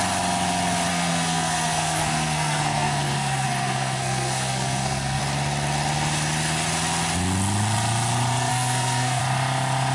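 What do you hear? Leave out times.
Engine of a small tracked rice-sack carrier idling.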